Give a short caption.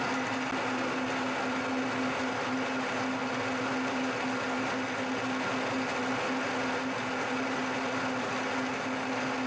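Milling machine running with a spiral end mill cutting a slot in a metal block: a steady motor hum and whine mixed with cutting noise.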